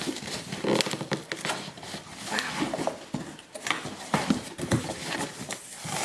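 A cardboard shipping box being torn open by hand, with kraft paper packing handled: irregular crackles, rips and knocks of cardboard and paper.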